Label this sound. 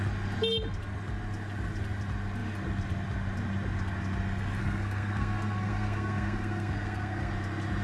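truck engine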